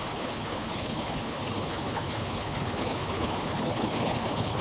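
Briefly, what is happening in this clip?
Thunderstorm rain and wind: a steady, loud rushing noise with a low rumble underneath.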